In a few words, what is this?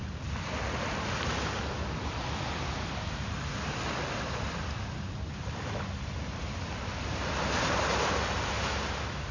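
ocean waves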